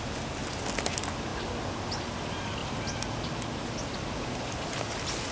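Steady outdoor hiss with small rustles and clicks in dry brush, bunched about a second in and again near the end.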